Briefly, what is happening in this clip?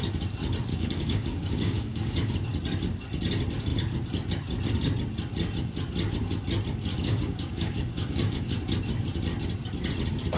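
1978 Chevrolet farm truck's engine idling steadily at about 500 rpm while it warms up after a cold start.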